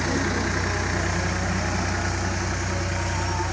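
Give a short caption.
Massey Ferguson 7250 tractor's diesel engine running steadily under load as it pulls a two-furrow reversible plough through dry soil.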